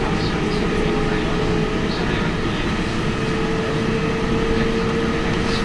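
Running sound of a JR Central 313 series 2500 subseries electric train: a steady rumble of the train under way, with a faint steady whine that grows stronger after about three seconds.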